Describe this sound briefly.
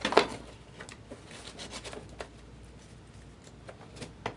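Torn foil wrappers from trading-card packs crinkling, with scattered short crackles and clicks.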